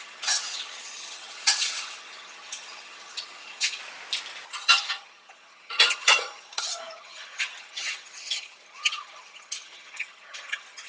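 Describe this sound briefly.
Metal utensils clinking and scraping against steel dishes in irregular short knocks.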